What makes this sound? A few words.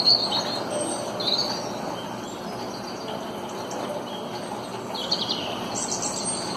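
bird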